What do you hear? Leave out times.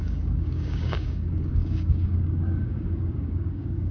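Steady low outdoor rumble.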